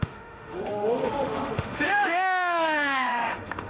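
A jokgu ball kicked once with a sharp knock, followed by several voices crying out together and then one long, drawn-out, falling exclamation.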